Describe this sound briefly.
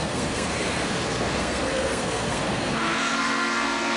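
Southern Railway 630, a 2-8-0 steam locomotive, sounding its chime whistle for a grade crossing in the long, long, short, long pattern.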